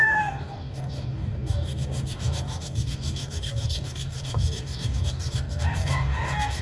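Folded sandpaper rubbed back and forth between the switch contact points of an electric kettle, a quick, even rasping of short strokes. The sandpaper is smoothing contacts blackened by overheating, whose loose contact left the kettle without power. A rooster's crow fades out at the very start.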